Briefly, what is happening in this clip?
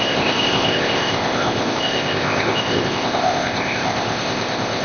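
Heavy rain pouring onto a flooded street: a loud, steady rushing hiss.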